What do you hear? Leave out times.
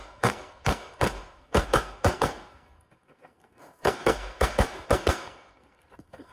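Handgun fired in rapid strings of sharp shots, usually two to six in quick succession, separated by short pauses as the shooter moves between positions.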